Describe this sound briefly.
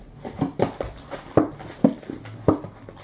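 A box of trading cards being opened and its packs and cards handled by hand on a table: irregular clicks and taps of cardboard and cards set down.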